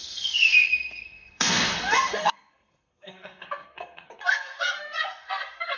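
A whistle falling in pitch, then a short loud firework-like bang and hiss, followed after a brief pause by two women laughing hard.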